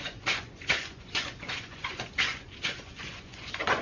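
A deck of tarot cards being shuffled by hand: soft, short strokes of the cards sliding against each other, about two a second.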